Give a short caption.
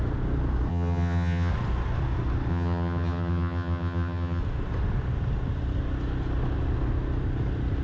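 Steady road traffic noise: motor vehicles running.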